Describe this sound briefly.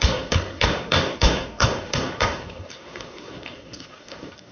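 One loud sharp knock.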